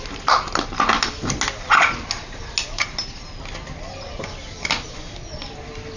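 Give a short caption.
Ceiling fan parts being handled: sharp clicks and knocks as the canopy covers are lifted off the downrod and set down.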